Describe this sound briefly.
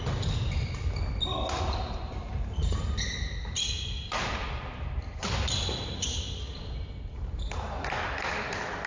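Badminton singles rallies: rackets striking the shuttlecock with repeated sharp hits, shoes squeaking and feet thudding on a wooden sports-hall floor, echoing in the large hall, with voices in the background.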